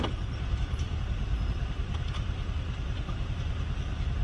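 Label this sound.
car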